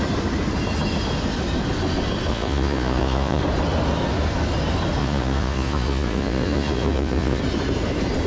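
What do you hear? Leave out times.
Freight cars of a long CSX manifest train rolling past at close range: a steady, loud noise of steel wheels running on the rails.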